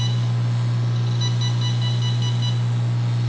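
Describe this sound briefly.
Nordlys FRAX 1940 fractional laser firing on the skin.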